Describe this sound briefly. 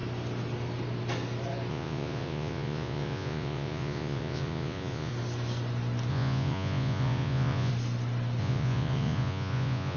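Steady low hum of aquarium equipment, the water pumps and filtration of the store's banks of fish tanks, running without a break.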